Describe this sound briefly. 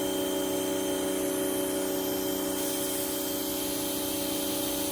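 Giraffe Tools Grand Falls electric pressure washer running under load with the trigger held.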